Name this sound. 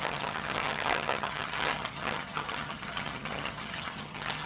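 rustling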